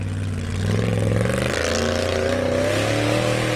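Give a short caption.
Lifted Ford pickup mud truck's engine revving hard through a mud slalom.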